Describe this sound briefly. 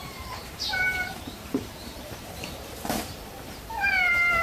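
Cat meowing: four short, high mews, each dropping slightly in pitch, with a couple of faint knocks between them.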